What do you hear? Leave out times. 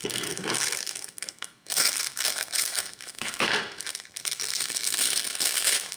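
Thin clear plastic bag crinkling in irregular bursts as it is handled and pulled off a metal fidget spinner.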